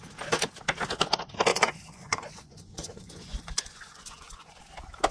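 Light, irregular metal clicks and ticks of a 4 mm Allen wrench turning out the bolts of a motorcycle's plastic lower fairing, with a short rattle a little under two seconds in.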